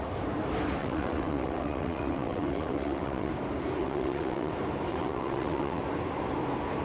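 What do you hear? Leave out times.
MTR M-Train metro car (Phase 2A stock) running between stations, heard from inside the car: a steady running rumble of wheels on track with a constant low hum.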